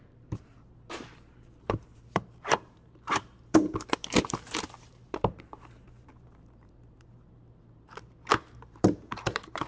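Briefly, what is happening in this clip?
Trading card packs being torn open and cards handled: irregular crinkling and sharp clicks in several bursts.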